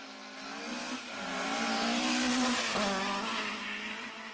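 Mk2 Ford Escort rally car driven flat out through a bend and passing close by, its engine revving up to its loudest about two and a half seconds in. The note breaks and drops sharply about three seconds in as the car goes past and pulls away.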